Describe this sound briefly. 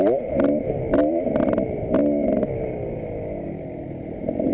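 KTM 525 EXC enduro motorcycle's single-cylinder four-stroke engine ridden off-road, its pitch rising and falling constantly as the throttle opens and closes.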